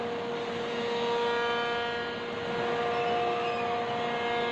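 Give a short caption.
Steady drone of woodworking factory machinery.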